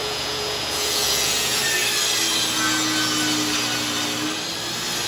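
Table saw ripping a cedar fence plank lengthwise into thin shingle strips. The saw runs steadily, and its tone sags lower twice as the blade takes the load of the cut.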